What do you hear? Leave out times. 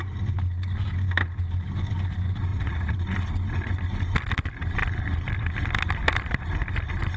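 Wind buffeting and road vibration on a bicycle-mounted GoPro camera as the bike rides along: a loud, steady low rumble with scattered knocks and rattles from bumps in the road.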